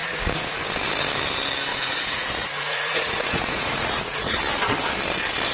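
Angle grinder with an abrasive disc grinding the metal lip of a hole cut in a steel deck, cleaning it up for welding. The motor runs free for a moment at the start, then bites into the metal; the disc comes off the metal briefly about two and a half seconds in and then goes back to grinding.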